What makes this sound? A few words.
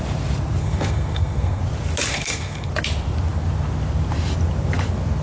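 branches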